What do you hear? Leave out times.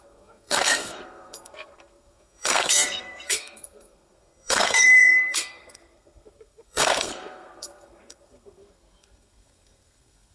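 Smith & Wesson M&P9 Pro 9mm pistol fired at steel plate targets.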